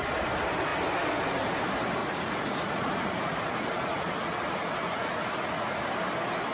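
Steam hissing out along a sawmill's log-carriage track: a loud, steady rushing noise, with an extra-high hiss from about half a second to two and a half seconds in.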